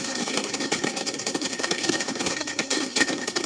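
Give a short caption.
Toy Tide washing machine running in its cardboard packaging, its drum spinning with a loud, steady rapid rattle and a thin, steady high whine.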